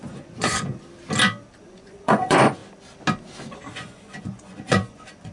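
Wrench turning steel nuts on a boat's motor-mount bracket, a series of short rasping scrapes about once a second, as the mount is adjusted to bring the electric motor into shaft alignment.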